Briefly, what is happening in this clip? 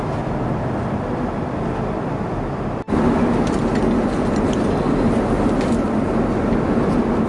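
Steady cabin noise of an Airbus A350-900 in flight: the even rush and low hum of engines and airflow.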